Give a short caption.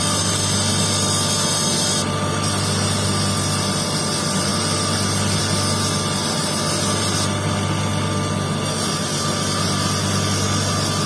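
A few sharp metal clicks from a wrench on the lap disc's nut.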